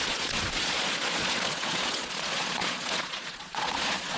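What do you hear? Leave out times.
Dry fallen leaves and forest litter rustling and crackling close by, with many irregular small crunches.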